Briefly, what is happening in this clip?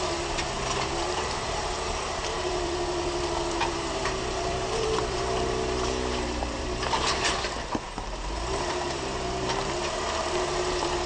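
Jeep Wrangler Rubicon creeping along a dirt trail: the engine's note rises and falls with the throttle in several stretches over a steady low rumble, with a few sharp knocks.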